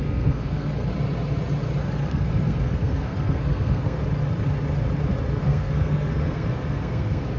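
Tractor engine running steadily, heard from inside the cab, while the front loader handles a round bale.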